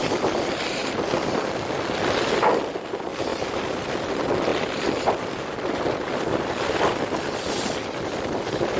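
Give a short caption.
Wind buffeting the microphone over the rush of sea water washing along a ship's hull at the bow, with a few faint knocks.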